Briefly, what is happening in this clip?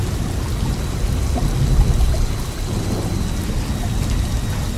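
Steady rain, with two long low rolls of distant thunder.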